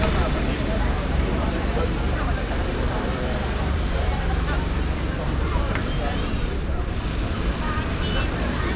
Athens, Acropolis Museum - restaurant terrace
(binaural) going outside through the restaurant on the terrace and back inside. quite a few visitors having meals/coffee. place is busy. some heavy construction near the museum. (sony d50 + luhd pm01bin)